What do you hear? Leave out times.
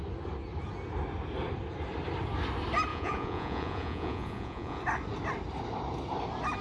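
A dog giving short, sharp, high yips about half a dozen times, spaced irregularly.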